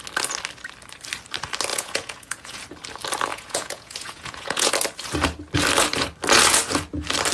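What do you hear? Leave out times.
Slime being worked by hand.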